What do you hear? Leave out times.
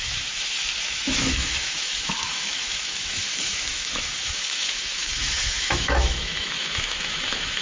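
Sliced steak, peppers and onions sizzling steadily on a 22-inch Blackstone flat-top griddle, with a metal spatula scraping and knocking on the steel plate now and then.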